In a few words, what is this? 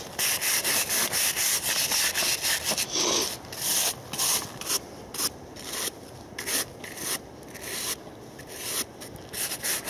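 rubbing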